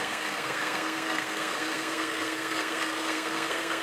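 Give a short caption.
Electric kitchen blender running. The motor starts abruptly and quickly reaches speed, runs at a steady pitch with a broad hiss.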